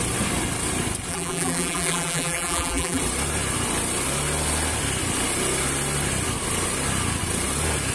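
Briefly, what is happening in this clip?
Honda Beat scooter's single-cylinder engine running steadily, driving the rear wheel through the CVT and final-drive gearbox with the wheel spinning free on the centre stand. This is a test run after a new A10 gear was fitted in the gearbox, which the mechanic says has cured its harsh noise.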